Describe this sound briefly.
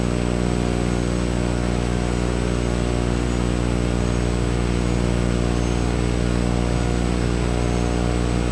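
A steady, unchanging low hum with many evenly spaced overtones, holding the same level throughout.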